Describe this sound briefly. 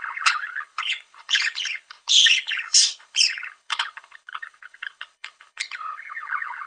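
Budgerigars chattering: a steady stream of short, sharp squawks and chirps, with quieter warbling in between.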